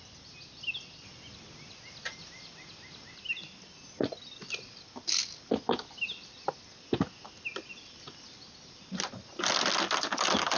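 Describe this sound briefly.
Small birds chirping on and off over a quiet outdoor background, with a few sharp knocks and clinks from camp gear being handled.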